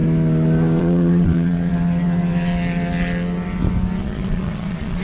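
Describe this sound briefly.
Ford 302 HO V8 of a 1960 MGA idling steadily through its side-exit exhaust pipes.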